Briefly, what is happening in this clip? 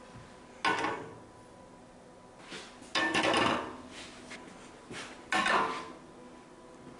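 Steel tubing knocking against a welded tubular steel frame as a brace tube is set in place.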